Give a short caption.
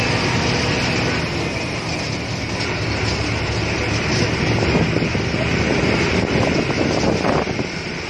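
Steady rumble of a moving vehicle's engine and road noise.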